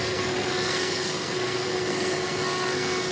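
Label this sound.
train horn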